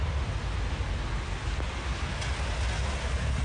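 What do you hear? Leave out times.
Wind rumbling on the microphone over a steady hiss from a wet city street in falling snow.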